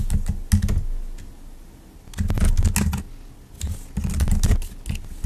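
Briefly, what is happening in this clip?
Typing on a computer keyboard in runs of rapid keystrokes, broken by short pauses.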